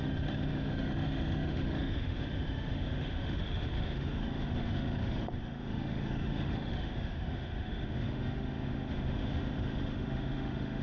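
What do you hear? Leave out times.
Yamaha Virago 750 V-twin engine pulling the bike along at road speed, with wind rushing over the microphone.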